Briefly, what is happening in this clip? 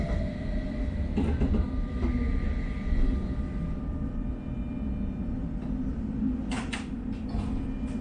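Tram running along its line.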